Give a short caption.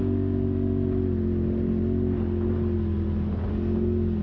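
Polaris RZR side-by-side's engine pulling steadily at mid-to-high revs, heard from the cab. The revs dip briefly about half a dozen times as the throttle is eased off and come back up as it is reapplied.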